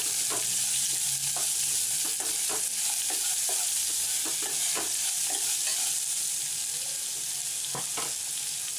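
Chopped onions and tempering spices sizzling in hot oil in a stainless steel pot, a steady hiss, while a spoon stirs them, clinking and scraping irregularly against the pot, most strongly about seven and a half seconds in.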